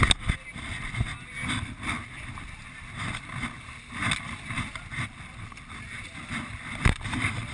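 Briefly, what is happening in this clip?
Wind buffeting the microphone over the wash of rough sea along a fishing boat's side, with a few sharp knocks.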